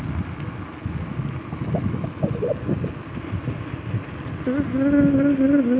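Wind buffeting the microphone and tyre rumble from a mountain bike coasting fast down a paved lane. About three-quarters of the way in, a steady, slightly wavering humming tone begins and continues.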